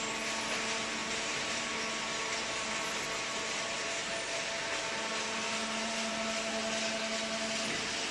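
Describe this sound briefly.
Horizontal hydraulic cardboard baler and its feed conveyor running: a steady mechanical drone under a constant hum.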